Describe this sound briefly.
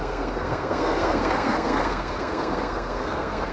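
Sea waves washing over the rocks of a breakwater, a steady rushing that swells a little now and then.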